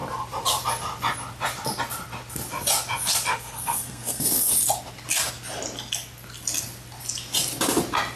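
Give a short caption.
Labrador retrievers moving about in a puppy play pen: an adult dog panting and sniffing among three-week-old puppies, with scuffling and many short, light clicks.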